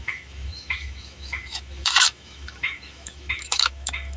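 Metal spoon clicking against plastic cups and a bowl. There are a few sharp clicks, loudest about two seconds in and again near the end, with softer short ticks between them over a steady low hum.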